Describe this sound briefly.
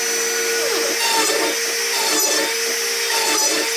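Bosch router on a CNC machine running at high speed, its bit cutting through plywood.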